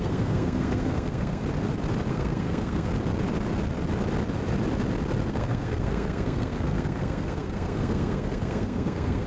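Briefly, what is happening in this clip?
Motorcycle cruising at road speed: steady wind rumble on the microphone mixed with engine and road noise.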